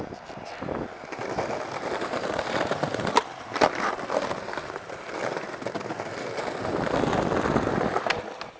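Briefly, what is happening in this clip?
Skateboard wheels rolling over pavement, with a few sharp pops and clacks of board tricks.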